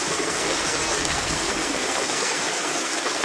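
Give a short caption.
Small stream running over rocks, a steady rush of water.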